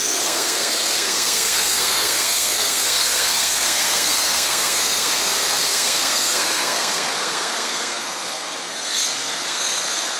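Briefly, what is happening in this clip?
Small jet turbine worn as a backpack, running at full power.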